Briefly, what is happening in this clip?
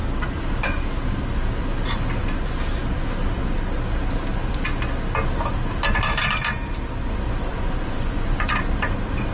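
Metal clinking and rattling in several short clusters, like tools or steel parts being handled, over a steady low rumble.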